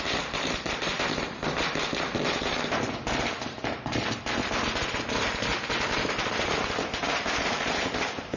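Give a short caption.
A long string of firecrackers going off: a rapid, unbroken crackle of bangs that keeps up without a pause.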